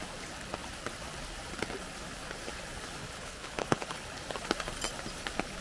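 Falling snow in a snowstorm: a steady hiss with scattered light ticks of snow striking nearby surfaces, the loudest about four seconds in.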